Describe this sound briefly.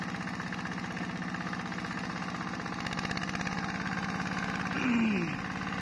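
Two-wheel hand tractor's single-cylinder diesel engine running steadily while plowing a flooded rice paddy.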